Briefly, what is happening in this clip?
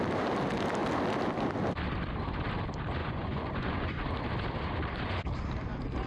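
Storm surf and strong wind, a loud, steady rush of noise.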